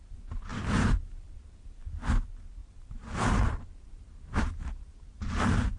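Fingertips scratching and rubbing the foam windscreen of a microphone in rough strokes about once a second, longer scratches alternating with short sharp ones, each with a deep rumble from the foam pressed against the mic.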